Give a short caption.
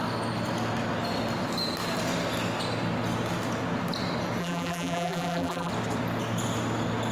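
Badminton play: rackets hitting the shuttlecock with scattered sharp pops and court shoes squeaking briefly on the court mat, over a steady low hum and faint voices.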